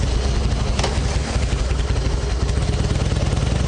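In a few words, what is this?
motorcycle engine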